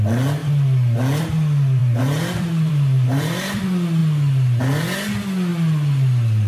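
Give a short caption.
Proton Inspira's four-cylinder petrol engine revved over and over.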